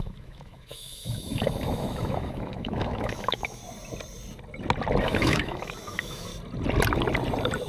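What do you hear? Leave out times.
Scuba diver breathing underwater through a regulator.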